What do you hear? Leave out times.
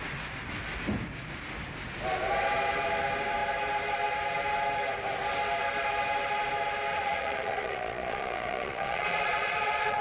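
Narrow-gauge passenger train's wheels clattering and clicking over the rail joints, with the cars rattling.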